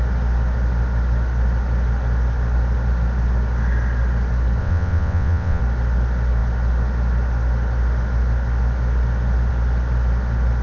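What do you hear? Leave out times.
Steady low hum with a faint high whine above it, unchanging throughout, with a few faint brief sounds over it.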